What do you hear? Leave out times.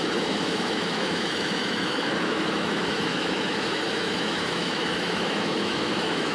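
NLB Spin Jet 40,000 psi rotary water-jet surface cleaner running with a loud, steady hiss as its spinning ultra-high-pressure jets strip the floor surface.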